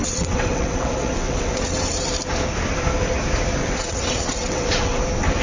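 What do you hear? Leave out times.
Electric arc welding on steel rebar.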